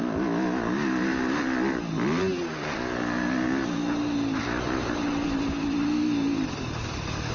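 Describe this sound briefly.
Yamaha YZ250F's 250 cc four-stroke single-cylinder engine, freshly run in, revving hard and dropping again over and over as the bike is ridden through the gears.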